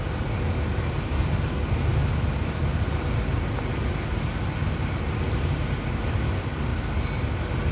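Steady low outdoor background rumble, with a few short, faint high chirps about halfway through.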